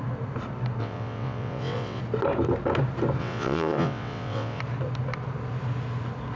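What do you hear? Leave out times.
Wooden drawers of an old cabinet being pulled out and pushed back in, with irregular wood-on-wood knocks and sliding scrapes, over a steady low hum.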